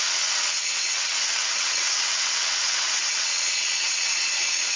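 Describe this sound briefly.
Disc grinder grinding down a lumpy weld bead on a steel muffler flange.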